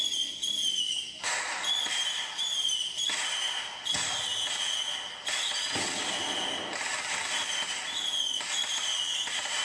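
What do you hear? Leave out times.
Aerial fireworks going off.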